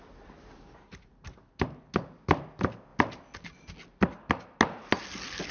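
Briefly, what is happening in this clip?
Stone pestle pounding basil leaves into a paste in a heavy stone mortar.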